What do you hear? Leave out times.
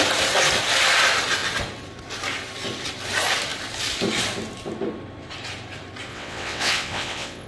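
Unpacking noise: loose plastic wrap crinkling and polystyrene foam packing rubbing and scraping as it is pulled off a metal wall clock.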